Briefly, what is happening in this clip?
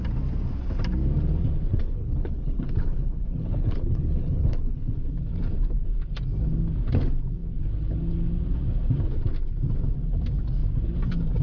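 Off-road 4x4 engine working at low speed over rocks, with scattered clicks and knocks over a low steady drone.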